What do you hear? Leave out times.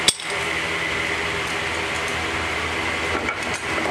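A steady workshop hum with a faint high tone.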